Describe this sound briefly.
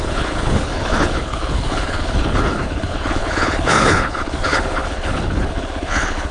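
Motorcycle engine running as the bike rides a rough, rocky off-road trail.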